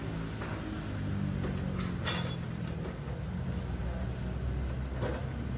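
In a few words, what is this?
hand tools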